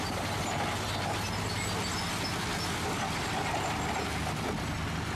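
Heavy dump trucks' diesel engines running steadily, with a low drone, while their raised tipper beds unload rock and dirt that pours out with a constant rushing noise.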